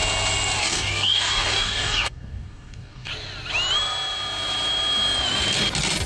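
Cordless drill boring bolt holes through aluminium treadplate. It runs twice with a pause of about a second between: each run is a whine that rises in pitch as it gets going, holds steady and then cuts off.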